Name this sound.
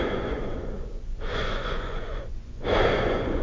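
breathing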